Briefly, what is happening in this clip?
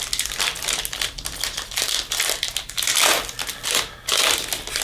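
Foil wrapper of a baseball card pack being torn open and crinkled by hand.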